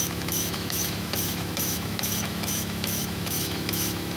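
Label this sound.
ratchet wrench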